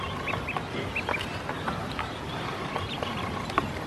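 Ducklings pecking feed and drinking in a plastic basin: irregular quick taps of bills on the plastic and the bowl, with a few short high peeps.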